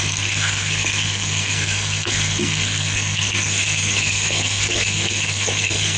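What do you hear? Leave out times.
Tamarind paste sizzling and bubbling in hot oil in an iron kadai, with a steady frying hiss.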